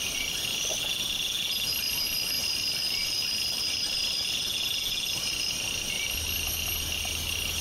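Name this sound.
insects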